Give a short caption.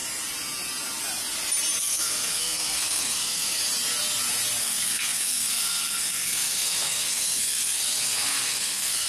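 Steady mechanical ratcheting and clicking of metal parts while a roller heat press transfer machine is being assembled, with a few sharp knocks.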